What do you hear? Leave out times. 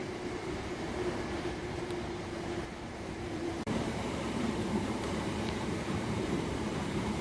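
Class 319 electric multiple unit heard from inside the carriage while under way: steady running noise of the train on the rails with a low steady hum.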